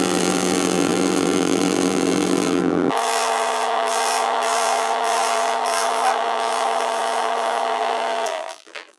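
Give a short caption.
Homemade plywood lathe's electric motor running with a steady hum while a turning chisel cuts the spinning olive-wood workpiece, a continuous scraping hiss.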